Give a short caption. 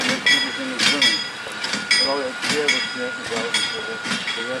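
A rake of railway coal wagons and a brake van moving slowly.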